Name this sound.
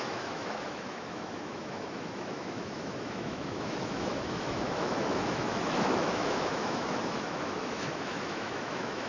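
ocean waves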